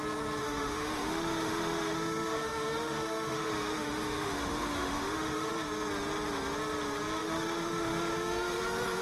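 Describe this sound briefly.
Electric motors and propellers of a 230-size FPV mini quadcopter whining steadily, the pitch wavering up and down as the throttle changes.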